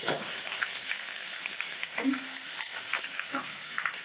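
Chopped onion and spice pastes sizzling in hot oil in a kadai, with a steady hiss and the light clicks and scrapes of a spoon and spatula against the metal pan.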